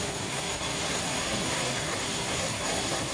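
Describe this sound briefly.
Aircraft turbine engine running steadily on a parked ATR 72 turboprop. It makes a constant loud rush with a thin high whine over it.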